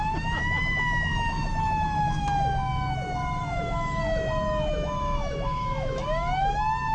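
Fire apparatus sirens on an emergency response. A wailing siren falls slowly in pitch for about five seconds, then winds back up about six seconds in. A second siren yelps quickly and repeatedly under it, and the truck's engine rumbles low and steady.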